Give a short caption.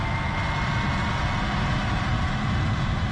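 Sur Ron Light Bee electric dirt bike under way.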